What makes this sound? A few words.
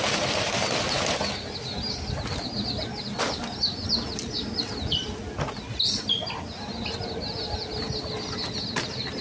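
water splashing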